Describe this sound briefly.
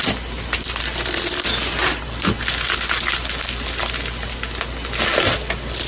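A hand pressing, rubbing and squeezing a bed of small foam beads, giving a crinkling, crackling rustle made of many short strokes.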